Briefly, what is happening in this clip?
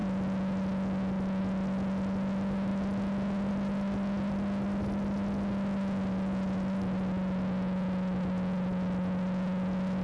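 Kawasaki Ninja parallel-twin motorcycle engine cruising at a steady speed, with constant wind and road noise.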